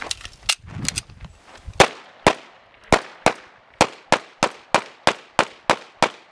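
Semi-automatic pistol fired in a fast string of about fourteen shots, roughly three a second, beginning about one and a half seconds in. Before the string there are a few quieter clicks and knocks.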